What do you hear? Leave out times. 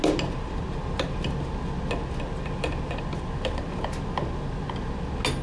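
A hand screwdriver driving the main board's mounting screws into a metal chassis. The bit turning in the screw heads makes many small ticks.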